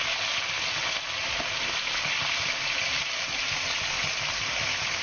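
Potato chunks and pointed gourd (potala) pieces frying in hot oil in a wok, with a steady sizzle.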